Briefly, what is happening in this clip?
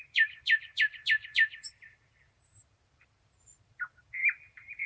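Thrush nightingale singing.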